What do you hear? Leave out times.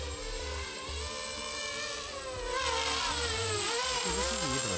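Brushless motors and propellers of a 250-class FPV quadcopter whining in flight, the pitch rising and falling with the throttle.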